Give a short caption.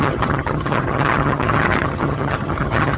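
Wind buffeting the microphone over the steady rush of a muddy river in flood, with a small van rumbling across the wooden bridge deck and scattered knocks.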